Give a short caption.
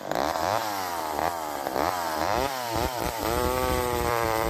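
McCulloch 10-10 Automatic two-stroke chainsaw cutting through a large log, running loud throughout, its engine pitch rising and falling as it works in the cut.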